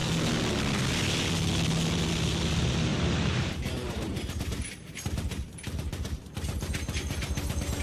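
Film soundtrack of WWII bombers: twin-engine B-25s' radial piston engines droning steadily as they take off. About three and a half seconds in it cuts to a quieter bomber interior, and near the end rapid machine-gun fire starts.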